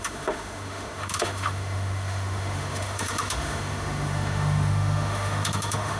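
Ratchet wrench clicking in a few short runs of quick clicks as its handle swings back between strokes, tightening a sump plug into the thread-repair insert of the oil pan. A steady low hum runs underneath.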